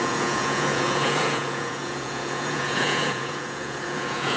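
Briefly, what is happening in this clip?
Hoover Caddy Vac upright vacuum cleaner running steadily with a constant motor hum as it is pushed over a rug.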